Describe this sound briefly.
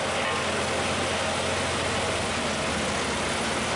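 Homemade drum wood chipper running steadily, its engine and spiked feed drum turning with a constant low drone.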